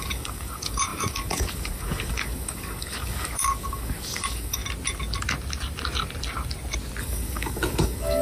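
A cat crunching dry kibble: faint, irregular crunches and clicks, with one louder click about three and a half seconds in.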